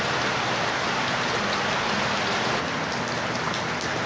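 Rain falling, a dense steady hiss; a little under three seconds in it thins slightly and separate drops can be heard ticking.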